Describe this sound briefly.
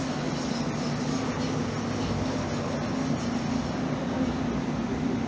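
Calgary CTrain light-rail train running along the track, heard from inside the car: a steady rumble with a constant low hum from the running gear and motors.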